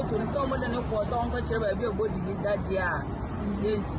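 A woman talking over steady outdoor street background noise of traffic and people's chatter.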